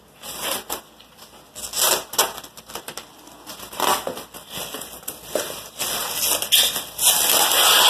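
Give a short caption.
Clear plastic stretch wrap crackling and rustling in irregular bursts as it is pulled off the roll and wound around a large wooden birdhouse.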